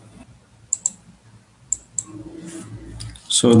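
Computer mouse clicks: a quick pair of sharp clicks about a second in and another pair around two seconds in.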